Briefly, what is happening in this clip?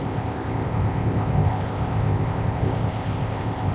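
A compressed-air paint spray gun hisses steadily as paint is sprayed onto a car body, over a steady low hum from the spray booth's ventilation.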